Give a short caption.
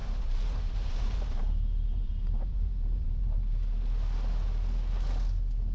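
Inside a Peugeot 406 saloon driving through heavy rain: a steady low road and engine rumble under the hiss of rain on the roof and windscreen and of tyres on the flooded road.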